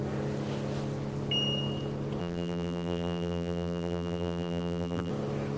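A steady low mechanical hum holding several pitches at once, with a brief high chirp about one and a half seconds in.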